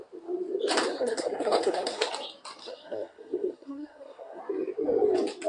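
A flock of domestic pigeons cooing continuously, with bursts of wing flapping about half a second in and again near the end.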